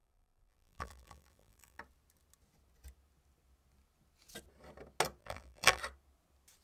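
Pliers working the headlight tabs on the sheet-metal body of a 1920s American Flyer 1218 electric locomotive as the headlight is pried loose: three sharp metallic clicks about a second apart, then a quicker run of clicks and scrapes, the loudest about five and a half seconds in.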